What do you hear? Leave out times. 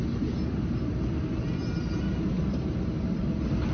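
Cabin noise of a Boeing 777-300 landing: a steady, loud rumble of engines and rushing air on final approach.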